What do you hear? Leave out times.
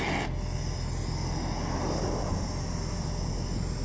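Hofmann road-marking machine's engine running steadily.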